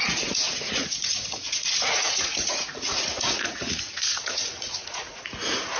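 Two small dogs play-fighting: faint scuffling with many short scratches and clicks of paws and claws on the floor.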